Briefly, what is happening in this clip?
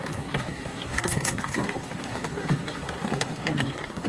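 Irregular clicks and knocks from a hand-cranked davit winch and its chain and sling hardware, over a steady low rumble.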